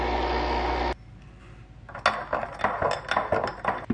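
A coffee machine runs with a steady hum as it dispenses into a mug, cutting off about a second in. After a short pause a metal spoon clinks rapidly against a ceramic mug as the coffee is stirred.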